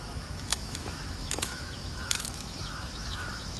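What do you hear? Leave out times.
Fresh pea pods being split and shelled by hand, with small scattered clicks as the pods snap and peas drop onto a steel plate. A steady high hum and a few short chirps sit underneath.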